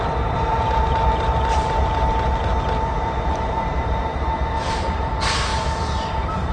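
Norfolk Southern diesel freight locomotive rumbling as it runs away down the track, with a thin, steady high whine throughout.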